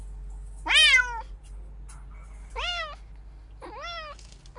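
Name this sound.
kitten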